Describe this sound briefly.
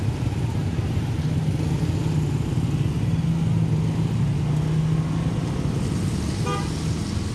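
Steady low rumble of road traffic, motorcycles and cars, running without a break.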